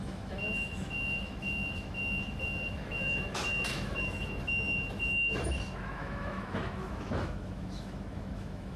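Door warning beeper inside an SZU Uetlibergbahn S-Bahn train, beeping about twice a second for some five seconds over the train's steady hum. The beeping ends with a thump, and a few more knocks follow.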